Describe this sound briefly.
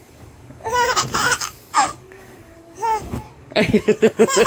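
A baby babbling and giggling: a few short high-pitched sounds.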